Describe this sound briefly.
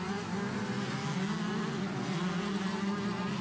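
Motocross bike engines running at high revs, the note rising and falling.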